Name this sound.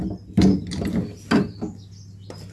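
filling valve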